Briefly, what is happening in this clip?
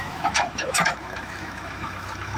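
Diesel engine of a JCB 3DX backhoe loader running low and steady, with a few sharp clicks and knocks of ballast stone.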